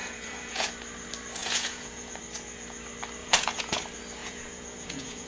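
A steady hum with a few short sharp clicks, the loudest pair a little under and a little over three and a half seconds in.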